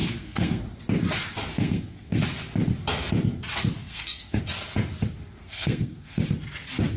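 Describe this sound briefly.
Rubber mallet tapping vitrified ceramic floor tiles down into a wet mortar bed.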